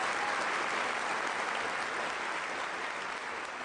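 Audience applause after a dance, a dense steady clapping that gradually dies down.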